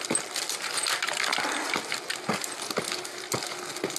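A scattering of sharp, irregular clicks and light knocks, a few each second.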